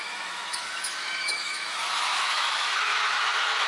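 Arena crowd noise during live basketball play, with a few faint ball bounces on the hardwood court. The crowd gets louder about three seconds in.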